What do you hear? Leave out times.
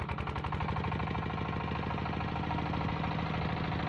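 Single-cylinder diesel engine of a two-wheel hand tractor coming up to speed.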